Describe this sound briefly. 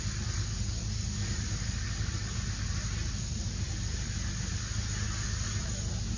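Steady low hum under a constant hiss, engine-like, with no distinct events.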